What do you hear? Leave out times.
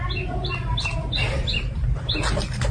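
Young puppies squeaking and whimpering.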